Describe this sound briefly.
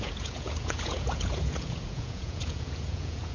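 Pool water splashing and dripping at the pool edge as a child moves in the water, heard as many small scattered ticks, over a steady low rumble.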